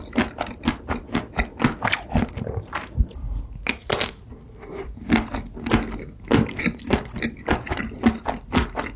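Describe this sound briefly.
Close-miked biting and chewing of a chocolate-coated ice cream bar on a stick: the hard chocolate coating crunches and crackles in rapid, irregular clicks.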